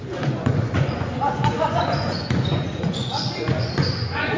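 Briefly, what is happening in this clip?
Basketballs bouncing on a hardwood gym floor, with short high sneaker squeaks and players' indistinct shouts, all echoing in a large gym.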